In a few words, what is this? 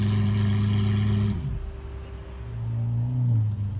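car engine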